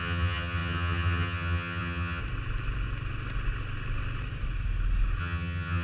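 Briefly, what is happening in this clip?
Snowmobile engine running while riding, with wind rushing past.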